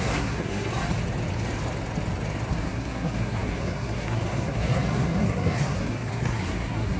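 A boat engine running steadily with a low drone. A slightly stronger hum comes through about four and a half to five and a half seconds in.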